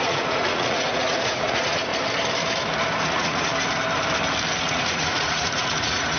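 Tractor engine running steadily under load while its PTO-driven Maschio rotary tiller churns through grassy soil, the blades giving a dense, continuous rattling clatter.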